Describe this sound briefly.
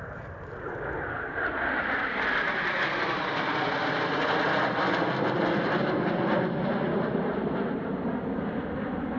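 Formation of jet aircraft flying past, their engine noise swelling to a loud, sweeping roar.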